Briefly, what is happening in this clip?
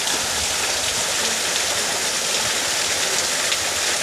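Thin streams of water falling down a mossy rock face and splashing below: a steady, even hiss of running water.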